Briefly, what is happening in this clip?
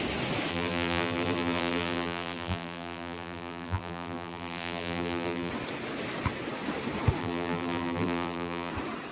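Small waves washing onto a sandy beach.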